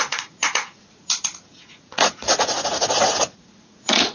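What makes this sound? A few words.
plastic toy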